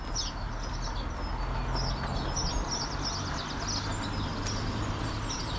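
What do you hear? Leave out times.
Small songbirds chirping rapidly and repeatedly in short high notes, over a steady low rumble.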